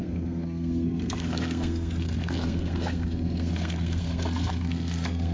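A hooked cisco splashing and thrashing at the water's surface beside the boat in many short quick splashes from about one and a half seconds in, over the steady drone of the boat's motor running.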